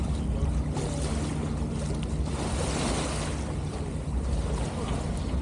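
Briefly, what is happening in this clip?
Wind buffeting the microphone and water rushing along the hull of a sailboat under way, over a steady low hum.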